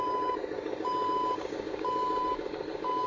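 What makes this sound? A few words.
reversing alarm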